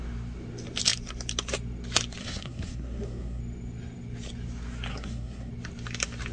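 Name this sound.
plastic bag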